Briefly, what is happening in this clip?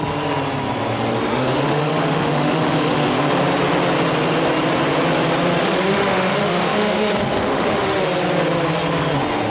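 DJI Phantom quadcopter's motors and propellers running close to the microphone, a stack of tones that sinks and rises in pitch as the drone manoeuvres.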